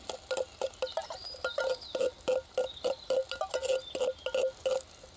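A wooden stick knocks and scrapes beans out of a tin can into a metal camping pot. Each knock gives a short metallic ring, about three a second, and the knocks thin out near the end.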